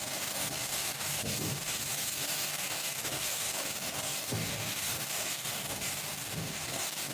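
Spiced onion-tomato masala sizzling in hot oil in a non-stick wok while a wooden spatula stirs and scrapes through it. The spatula knocks against the pan a few times.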